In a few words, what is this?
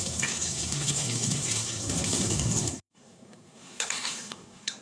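water tap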